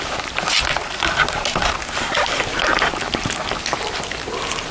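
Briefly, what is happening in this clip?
Bichon Frise puppies lapping and smacking at soft puppy mush in a shallow plastic dish.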